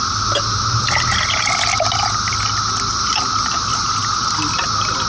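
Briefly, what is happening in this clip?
Liquid poured from a drinking glass into a glass measuring cup, trickling and splashing.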